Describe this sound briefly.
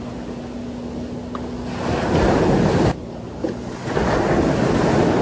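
Small waves breaking and washing up a sandy beach, swelling and ebbing in several surges, with some wind on the microphone.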